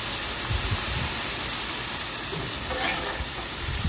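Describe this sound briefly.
Diced potatoes sizzling as they fry on a Blackstone flat-top griddle.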